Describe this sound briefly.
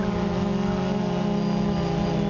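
DJI Phantom 2 quadcopter's motors and propellers humming loudly, heard up close from the camera mounted on the drone, with several tones drifting up and down in pitch as the motors change speed.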